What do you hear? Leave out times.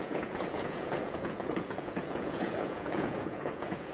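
Dense, continuous barrage of New Year's fireworks: many overlapping bangs and crackles with no pause, and now and then a short falling whistle. It sounds like war.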